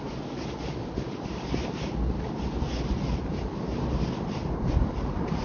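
Low wind rumble on the microphone, with faint irregular scuffs and rustles of footsteps and handling.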